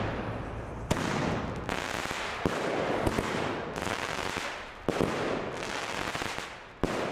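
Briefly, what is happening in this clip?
Pyroland Hexenblitz consumer firework battery firing.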